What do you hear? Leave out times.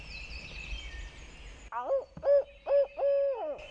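Barred owl-style hooting.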